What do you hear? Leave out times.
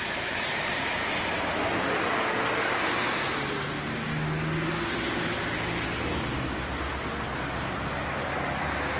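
Heavy road traffic passing close by: trucks, buses and small pickups driving past with steady engine and tyre noise. Engine notes come and go as each vehicle passes.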